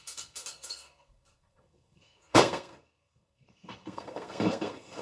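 Loose Lego bricks clattering as a child rummages through a plastic storage bin: a quick run of clicks at the start, one sudden loud burst about two seconds in, then irregular rattling to the end.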